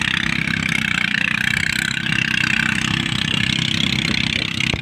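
Rice thresher driven by a power tiller's engine, running steadily, with a steady whirring hiss from the threshing drum on top of the engine's low drone. One short sharp click near the end.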